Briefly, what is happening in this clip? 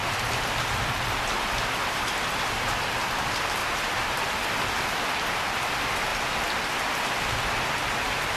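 Steady, even hiss of background noise, with faint scattered ticks.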